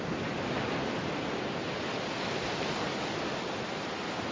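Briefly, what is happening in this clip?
Ocean surf breaking on the shore.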